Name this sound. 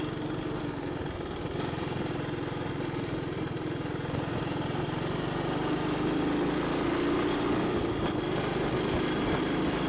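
ATV engine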